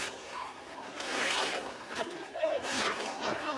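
Fresh banana leaves being torn and stripped from their stalks, a couple of rustling rips, with women's voices chatting over them.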